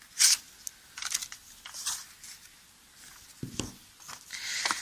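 Scissors snipping through thin red paper in a few short cuts, then the paper rustling as it is handled, with a dull knock a little past the middle.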